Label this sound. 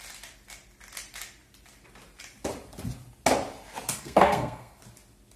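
Rubik's cube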